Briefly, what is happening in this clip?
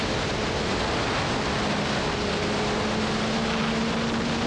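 Kawasaki Z900's inline-four engine with an aftermarket SC-Project exhaust under way on the road.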